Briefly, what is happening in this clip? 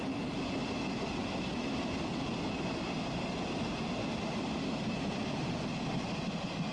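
Freight train of hopper wagons passing close by.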